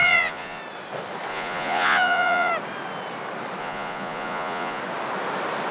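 Light-mantled sooty albatross calling twice, two drawn-out cries about two seconds apart, each dropping in pitch at the end, over steady surf and wind.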